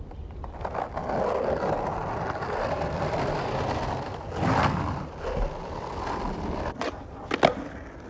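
Skateboard wheels rolling over asphalt with a steady gritty rumble. Near the end come a few sharp knocks of the board, the loudest just before it stops.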